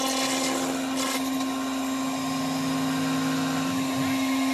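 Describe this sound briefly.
DIY CNC router spindle milling a 3form Chroma plastic panel with a 1/4" solid-carbide single O-flute upcut end mill, running continuously with a steady hum and a hissing cutting noise.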